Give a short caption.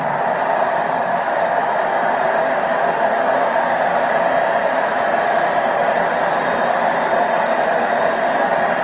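Stadium crowd cheering steadily for a home run, heard through a television's speaker.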